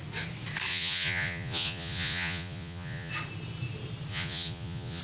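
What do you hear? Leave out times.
Pencil scratching on drawing paper in a few short strokes.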